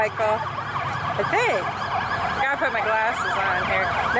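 Ambulance siren in fast rising-and-falling yelps, the sweeps overlapping one another, over road traffic.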